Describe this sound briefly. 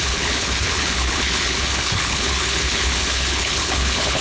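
Sliced artichokes cooking in a pan with pasta water, sizzling steadily.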